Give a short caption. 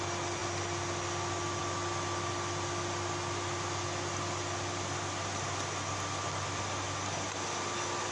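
Steady mechanical hum with a strong low drone and a couple of faint steady higher tones, unchanging throughout.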